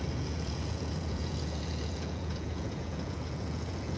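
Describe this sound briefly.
Farm tractor's diesel engine running steadily.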